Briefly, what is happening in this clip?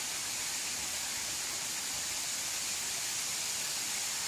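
Water falling down a stepped stone cascade wall into a swimming pool: a steady, unbroken hiss of many thin sheets of water splashing.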